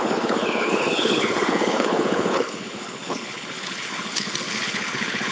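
A motor engine running with an even pulsing rumble, which drops away abruptly about two and a half seconds in, leaving quieter outdoor ambience with a few faint clicks.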